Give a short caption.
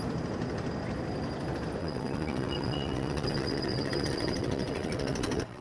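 A column of armoured vehicles moving past: engines running under a steady clanking rattle of tracks.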